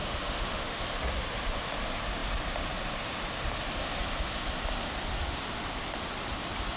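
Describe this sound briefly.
Steady rushing of water, an even hiss with no break.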